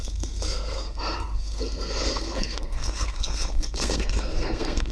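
Close-miked biting and chewing of a grilled sausage, with irregular mouth clicks and smacks that come more often in the second half.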